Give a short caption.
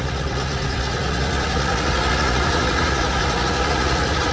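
Ural 375D army truck's ZIL V8 petrol engine running at a steady idle.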